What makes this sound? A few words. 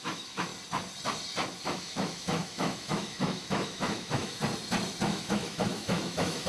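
steam locomotive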